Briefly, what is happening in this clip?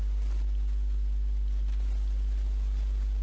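Steady low electrical hum in the recording.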